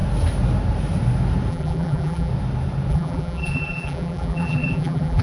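Low, steady rumble of a tram running, heard from inside the car. Two short high beeps sound about three and a half and four and a half seconds in.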